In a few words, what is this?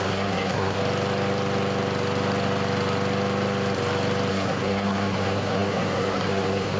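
lawnmower engine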